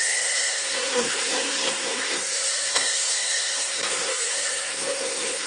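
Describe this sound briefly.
Angle grinder with a sanding disc running and sanding a wooden board: a steady motor whine whose pitch dips and recovers again and again as the disc is worked over the wood.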